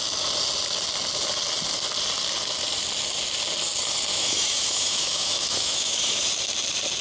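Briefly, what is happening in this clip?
Chicken and vegetable curry sizzling steadily on a hot flat griddle plate, with a splash of water just added boiling off in the pan.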